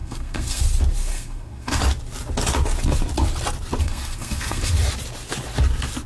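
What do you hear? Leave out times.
A sealed cardboard shipping case being cut and opened: packing tape is slit and torn, and there are scraping sounds and irregular knocks as the case is handled and its flaps are pulled back.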